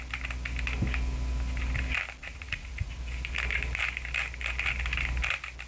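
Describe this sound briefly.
A Rubik's Cube being turned quickly by hand: a rapid, irregular run of plastic clicks and clacks as its layers snap round.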